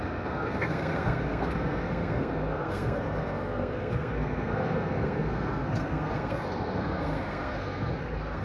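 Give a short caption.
Steady city street traffic noise: vehicles running past, with no single sound standing out.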